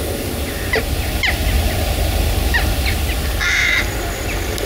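A crow giving one harsh caw about three-quarters of the way through, after a few short falling chirps, all faint over a low rumble.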